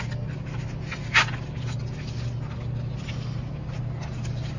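Pages of a paperback picture book being handled and turned, faint paper rustling over a steady low hum, with one brief sharp sound about one and a half seconds in.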